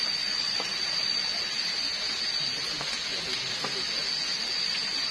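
Steady rain falling around the hut, with a constant high thin tone above it. Two faint sharp cracks, about a second in and three seconds in, as a durian's spiny husk is pried apart with a knife.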